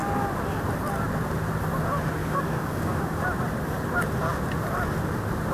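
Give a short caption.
A flock of birds calling, many short honking calls overlapping without a break.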